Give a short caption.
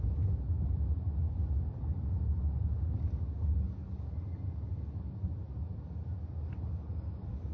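Car driving through a road tunnel: a steady low rumble of tyre, engine and traffic noise.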